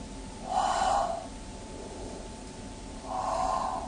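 A woman's audible breaths during a dumbbell curl-and-press exercise: two breaths, one about a second in and one near the end.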